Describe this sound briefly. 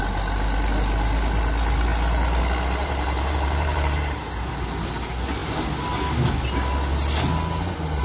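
Heavy dump truck's diesel engine running under load as it tips soil from its raised bed, the engine note swelling and easing.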